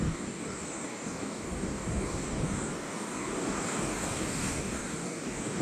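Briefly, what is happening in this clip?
Baltic Sea surf: small waves breaking and washing up a sandy shore in a steady rush.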